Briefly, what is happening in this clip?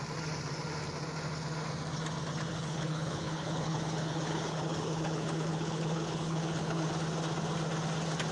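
John Deere 720 tractor's diesel engine running steadily under load, pulling a Happy Seeder through straw stubble, with a constant rushing noise from the seeder working the straw. The engine note holds at one pitch throughout.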